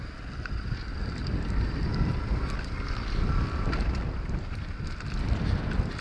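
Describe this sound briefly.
Nitro Sky 125cc pit bike's single-cylinder four-stroke engine running at a steady riding speed, heavily buffeted by wind on the helmet camera's microphone.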